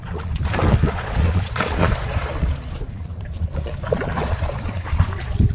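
Pond water splashing and sloshing as young monkeys swim and paddle about, a run of irregular splashes, heavier around one and two seconds in.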